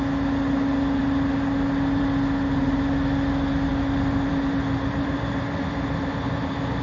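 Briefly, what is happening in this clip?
Large car ferry's engines running: a steady deep hum over a low rumble.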